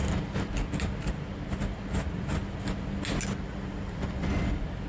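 Scattered light clicks and knocks of a Keihin FCR dirt-bike carburetor being handled and turned over by hand, with a sharper pair of clicks about three seconds in.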